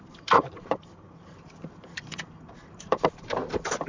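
Garlic press squeezing a clove into a plastic bowl: irregular sharp clicks and clacks from the hinged press handles.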